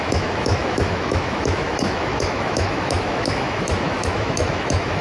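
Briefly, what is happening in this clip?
A tent stake being hammered into the frozen ground.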